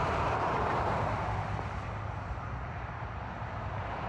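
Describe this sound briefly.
Chorus of Brood X periodical cicadas, a steady mid-pitched drone that swells and fades.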